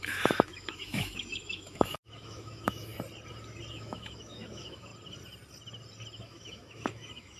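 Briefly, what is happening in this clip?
Rural outdoor ambience: a steady high insect chirring from the grass, with scattered small knocks and rustles.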